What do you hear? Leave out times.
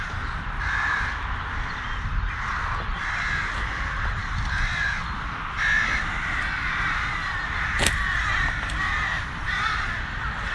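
Crows cawing repeatedly, over a low wind rumble on the microphone.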